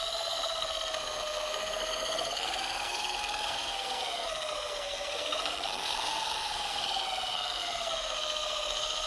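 JLD electric car polisher running at speed 2 with a foam pad on painted bodywork: a steady motor whine that wavers gently up and down in pitch. At this speed the motor holds steady under the pad, with torque judged adequate for polishing.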